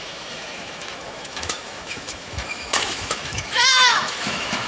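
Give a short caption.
Hushed badminton-hall room tone between rallies.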